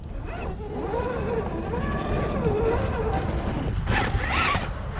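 Whine of an RC rock crawler's electric motor and geared drivetrain, its pitch rising and falling with the throttle over a steady low rumble as it crawls over rock. About four seconds in, a louder rough scraping stretch as the tires grind over the stone.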